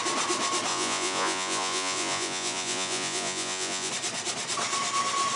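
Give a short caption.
Old frame saw (gang saw) cutting a log: the reciprocating blades rasp through the wood in a steady rhythm, with a high whining tone that comes in three stretches.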